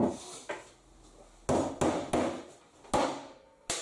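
Claw hammer knocking clout nails into a timber roof deck: about seven sharp, unevenly spaced knocks, the strongest in the second half.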